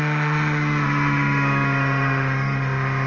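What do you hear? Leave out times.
Suzuki SV650's 645 cc V-twin engine pulling hard on track, heard from on board the bike.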